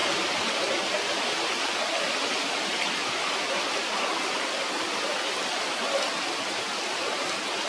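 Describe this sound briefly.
Steady hiss of light drizzle falling, with a few faint ticks.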